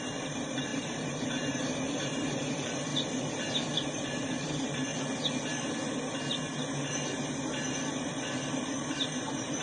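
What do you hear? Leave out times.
Freight train with diesel locomotives rolling past, a steady rumble of wheels on rail and engines, with faint, scattered wheel squeals.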